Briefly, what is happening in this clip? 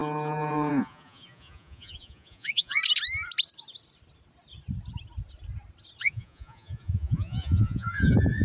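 European goldfinch singing in bursts of rapid, high twittering notes.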